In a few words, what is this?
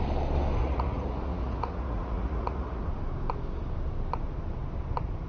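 crossing signal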